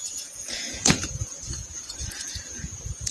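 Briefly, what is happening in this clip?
A stone pounding a macadamia nut against a concrete slab: three sharp knocks.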